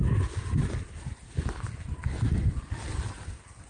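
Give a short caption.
Outdoor ambience.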